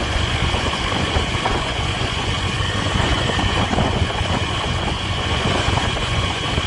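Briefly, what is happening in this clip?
Honda Tiger's single-cylinder four-stroke engine running steadily while riding, under wind and road noise.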